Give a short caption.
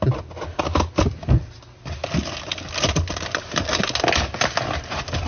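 Scissors cutting into clear packing tape on a cardboard box, with irregular crackling, scraping and tearing of the tape and rustling as the box is handled.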